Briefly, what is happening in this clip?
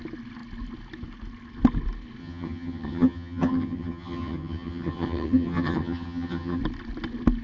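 A small boat on the water: water splashing against the hull and wind buffeting the microphone, over a steady low hum.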